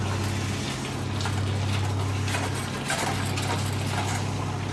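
A spatula scraping and tapping a skillet now and then while ground beef is stirred and broken up as it browns, over a steady low hum.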